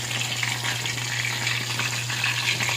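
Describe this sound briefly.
Chicken necks deep-frying in hot oil in a wok: a steady sizzle with fine crackling spits.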